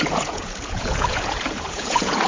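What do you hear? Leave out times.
Water splashing and lapping around a plastic sit-on-top kayak moving on a river.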